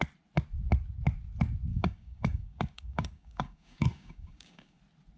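Splitting kindling by batoning: a wooden baton striking the spine of a knife driven down through an upright stick of firewood, about a dozen sharp wooden knocks at roughly three a second, stopping a little past the middle.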